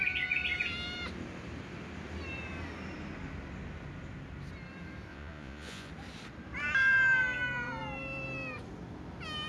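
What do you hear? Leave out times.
Kittens and adult cats meowing loudly and over and over, calls overlapping, a few long ones with a fast quavering warble. They are begging for food before eating.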